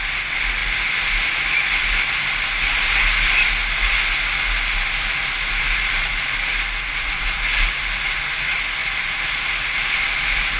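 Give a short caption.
Wind rushing over a helmet-mounted camera and knobby tyres rolling over a dirt track on a descending mountain bike.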